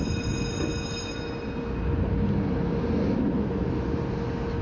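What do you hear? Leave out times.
Fire apparatus engines idling and pulling out: a 2008 KME 100-foot ladder tower and a 2006 Ford Expedition battalion car, a steady low rumble with a constant hum.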